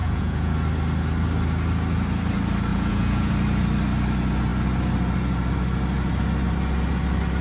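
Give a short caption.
CNG autorickshaw's small single-cylinder engine running while under way, heard from inside the open passenger cabin along with road noise.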